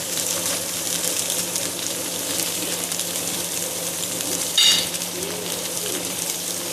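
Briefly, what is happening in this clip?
Chicken, carrot and cabbage sizzling in oil in a wok as they are stir-fried with a wooden spoon.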